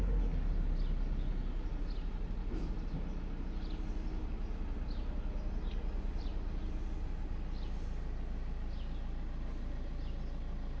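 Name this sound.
birds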